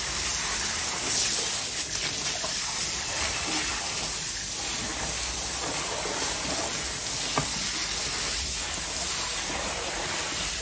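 Steady rush of running water, like a hose or tap flowing, with no change in level.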